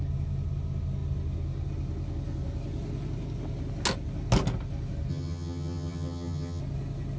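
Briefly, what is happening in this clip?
Jeep CJ-7's 350 small-block Chevy V8 idling steadily.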